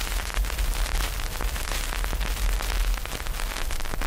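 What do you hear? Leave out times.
Crackling static hiss, like worn film or vinyl surface noise, with many scattered small pops over a low rumble.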